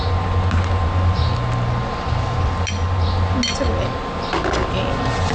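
Cooking utensils and dishes clinking: several sharp knocks, one with a short metallic ring about three and a half seconds in, over a steady low rumble.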